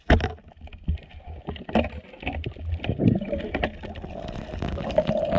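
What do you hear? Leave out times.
Underwater sound picked up by a diver's camera.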